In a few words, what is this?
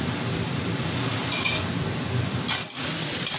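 stir-frying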